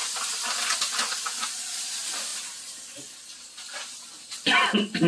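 A steady hiss like steam or sizzling food, with a few light ticks, fading away over the first three seconds. A short, louder sound breaks in near the end.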